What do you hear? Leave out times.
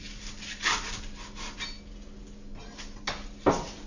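Kitchen work sounds.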